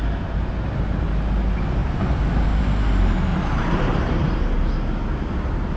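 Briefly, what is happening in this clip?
Road traffic on a city street: a steady low rumble of vehicles.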